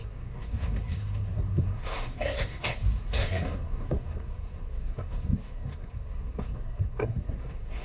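Thin metal opening pick scraping along the edge of an HTC U Play's glued back cover as it cuts through the adhesive: faint scratching with scattered small clicks, busiest about two to three seconds in.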